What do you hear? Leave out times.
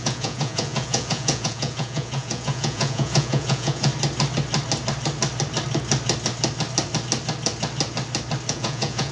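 Whirlpool top-load washing machine agitating a load of towels and clothes in water: a steady churning with a rapid, regular pulse over a constant motor hum.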